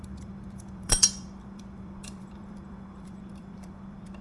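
Metal calipers clinking against a motorcycle swingarm's chain adjuster: a sharp double clink about a second in, then a few faint light ticks, while chain slack is being measured.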